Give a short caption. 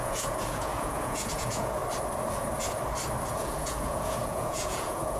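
Pen scratching on a wooden beam in short, irregular strokes as a signature is written, faint over a steady low hum.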